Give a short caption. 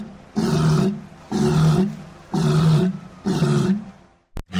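Walrus bellowing.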